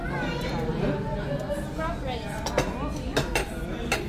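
Ceramic plates and metal cutlery clinking on a table as dishes are served, with several sharp clinks in the second half, over chatting voices.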